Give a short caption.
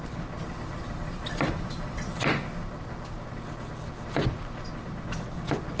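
Kitchen knife slicing tomato and onion on a cutting board.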